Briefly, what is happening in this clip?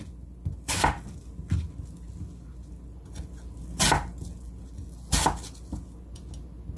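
Chef's knife slicing an apple on a thick wooden cutting board: sharp knocks of the blade meeting the board.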